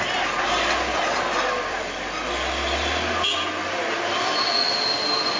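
Heavy diesel cargo truck labouring round a steep uphill hairpin, its deep engine rumble fading about three and a half seconds in, over road noise, with a thin high squeal near the end.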